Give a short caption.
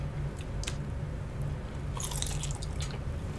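Close-miked eating: small wet mouth clicks and a short crunchy rustle of chewing and biting into breaded chicken wings, over a low steady hum.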